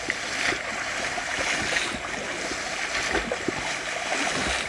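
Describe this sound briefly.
Shallow water sloshing and splashing irregularly as people wade through it, driving fish toward a gill net, with scattered small knocks and splashes.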